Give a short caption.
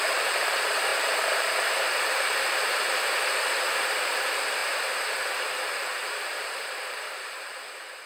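A loud, steady hiss like static.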